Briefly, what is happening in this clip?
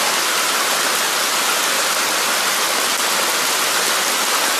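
Steady rainfall from a nature-sounds rain recording: an even, unbroken hiss of falling rain.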